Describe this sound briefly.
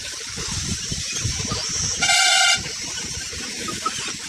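A vehicle horn beeps several times.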